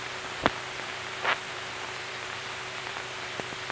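Steady hiss of an old film soundtrack, with a faint low hum and a few soft clicks and pops.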